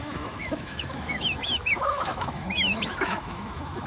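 Chickens in a free-range flock with young chicks, faintly clucking and peeping, with a run of short high peeps that bend up and down in pitch from about a second in.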